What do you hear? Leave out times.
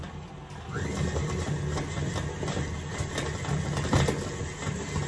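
Electric stand mixer with a paddle attachment beating room-temperature butter. A couple of knocks come as the head and bowl are set.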